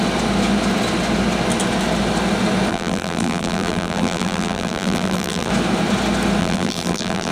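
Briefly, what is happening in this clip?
Handling noise from an electric guitar and its packaging: a few scattered soft clicks and rustles over a steady low hum, with no notes played.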